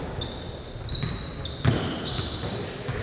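Basketball bouncing on a hardwood court, with two loud thuds about two seconds apart and softer bounces between them. Sneakers squeak sharply and briefly against the floor throughout.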